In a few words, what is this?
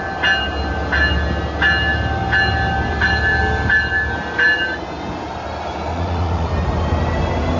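crossing bell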